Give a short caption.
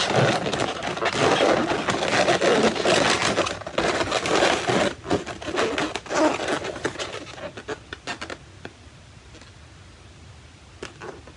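Latex twisting balloons rubbing, squeaking and crinkling as they are handled and twisted.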